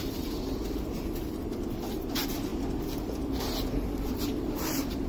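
Steady low hum with a few faint, light clicks and scratches of hands handling parts on a stopped diesel engine.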